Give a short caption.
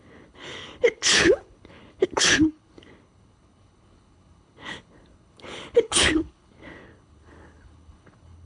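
A person sneezing over and over in a sneezing fit.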